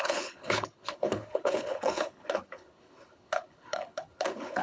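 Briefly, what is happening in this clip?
Scissors scraping and snipping along the edges of a cardboard toy box with a clear plastic window, cutting its seals, with irregular clicks, scrapes and rustling as the packaging is handled.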